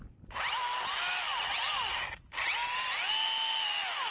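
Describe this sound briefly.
Battery-powered top-handle chainsaw cutting through dead cherry wood in four bursts.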